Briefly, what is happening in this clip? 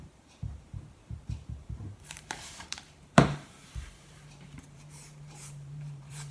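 Tombow liquid glue bottle dabbed onto paper card, a run of soft low taps and bumps.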